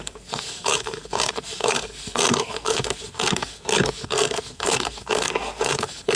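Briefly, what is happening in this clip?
Ratcheting screwdriver driving in the mounting screws of a new HVAC blower motor.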